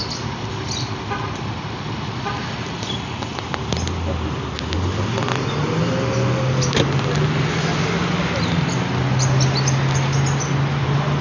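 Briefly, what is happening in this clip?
Steady traffic noise.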